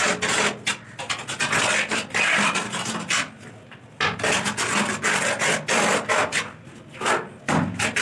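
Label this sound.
trowel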